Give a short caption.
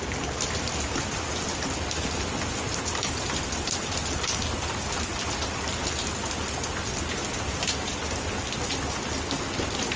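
Hard rain falling steadily, a continuous patter of many drops with scattered sharper, louder drop hits.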